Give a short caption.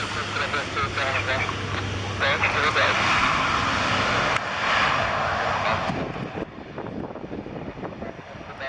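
Beechcraft King Air C90 twin turboprop landing.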